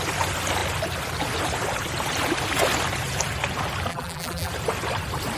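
Steady rushing, water-like noise with scattered small clicks throughout and a low hum underneath.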